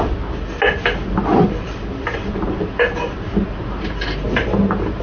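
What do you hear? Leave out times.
A flat-pack table leg being screwed by hand into the fitting under the tabletop.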